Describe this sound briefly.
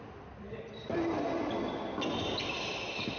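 Tennis balls struck hard by rackets in a doubles rally, each hit a sharp crack, among many high squeaks of tennis shoes on the hard court, echoing in a large indoor hall.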